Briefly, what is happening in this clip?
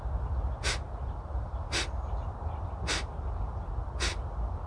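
Kapalbhati breathing.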